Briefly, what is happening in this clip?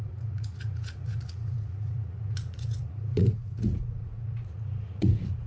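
Small metal clicks and taps from hand tools working on a Quantum Catalyst 40 spinning reel's bail arm and rotor: short runs of rapid light ticks and a few sharper knocks, over a steady low hum.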